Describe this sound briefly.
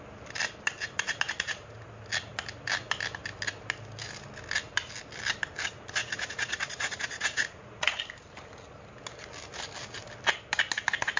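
Hard plastic toys handled over a heap of other plastic toys: rubbing and scraping, with spells of quick clicks and clacks as the pieces knock together.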